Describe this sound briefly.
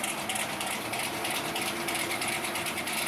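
Cars with their engines running drive past at low speed.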